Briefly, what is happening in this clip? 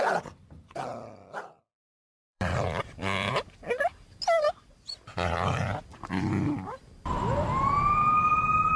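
Coyote calls.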